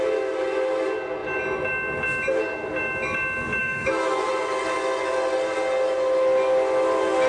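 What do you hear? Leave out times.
An Amtrak California passenger train's horn sounds a long series of blasts as the train comes up the street-running track.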